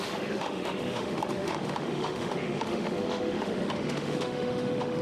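Horse hooves clip-clopping on an asphalt road as horse-drawn carriages pass, about four hoof strikes a second. A steady hum runs underneath and grows a little stronger near the end.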